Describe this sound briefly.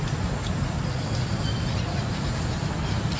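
Outdoor background noise: a steady low rumble with faint, short high chirps now and then and a few light clicks.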